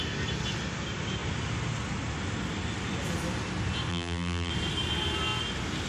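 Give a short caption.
Steady road traffic noise from a busy city street, with short high horn tones here and there.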